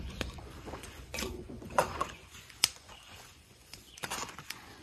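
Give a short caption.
Camp coffee being made: hot water poured from a steel pot into a French press, among scattered clinks and knocks of handled metal cookware, with birds chirping in the background.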